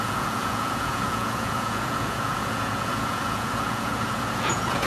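A steady mechanical hum from a small motor, with a constant high whine over it. A few faint knocks come near the end.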